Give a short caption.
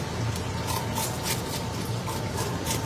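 A knife scraping the scales off a fish: a fast, irregular run of short scrapes and clicks over a steady low hum.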